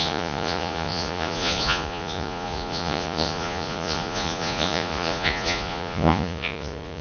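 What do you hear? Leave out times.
Kitchen faucet running into a stainless-steel sink, with small irregular splashes as a soapy makeup brush is rinsed under the stream by hand.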